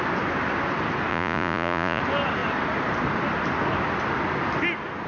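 Distant players' voices calling out across an outdoor soccer field over a steady wash of background traffic noise, with a short shout near the end.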